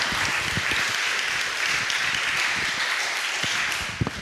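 Audience applauding steadily, dying away near the end with a few separate knocks as it fades.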